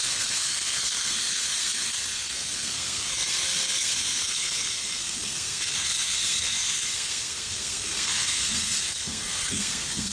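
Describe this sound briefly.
LMS Princess Royal class Pacific No. 6201 Princess Elizabeth hissing loudly as steam blows from its open cylinder drain cocks while it pulls slowly away.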